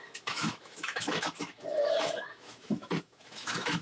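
Rummaging for a small wood piece under a craft desk: scattered clicks, knocks and rustles of things being moved, with one short whine-like tone about halfway through.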